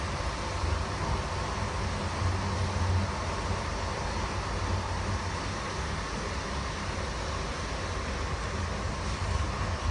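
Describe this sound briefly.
Interior running noise of a Siemens-Duewag U2 light rail car under way.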